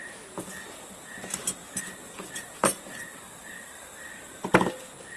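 Scattered light clicks and taps from hands, needle and tools at work on a bird skin being sewn up, with one louder knock about four and a half seconds in. Under them an insect chirps steadily, about two short pulses a second.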